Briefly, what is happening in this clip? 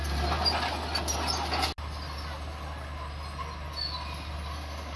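Komatsu D31P crawler bulldozer's diesel engine running steadily under load, with a strong low hum and sharp clanking and rattling from the steel tracks and blade as it pushes dirt.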